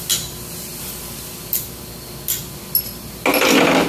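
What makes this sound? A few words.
wrench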